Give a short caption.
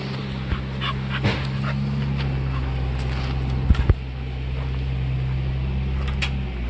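Small dogs playing and making dog sounds over a steady low hum.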